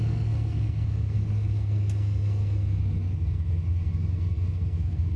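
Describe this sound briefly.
Supercharged 1955 Chevrolet street rod's Dart Little M V8, fitted with a Dyers 8-71 blower, pulling away and accelerating through the gears of its Tremec five-speed.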